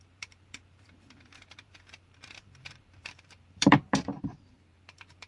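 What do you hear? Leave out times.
Small parts and tools being handled on a workbench.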